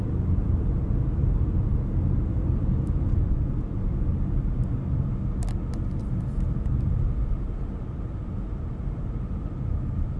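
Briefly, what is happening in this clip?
Steady low road and engine rumble inside the cabin of a moving car, with a few faint clicks.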